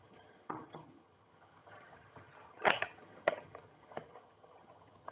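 A cardboard retail box being handled and opened by hand: a few separate taps and scrapes of cardboard, the loudest about two and a half seconds in.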